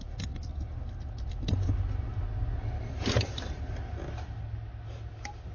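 Plastic clicks and rattles of a car wiring-harness connector being taken apart by hand as its terminal insert is slid out of the housing, with a louder snap about three seconds in, over a low steady hum.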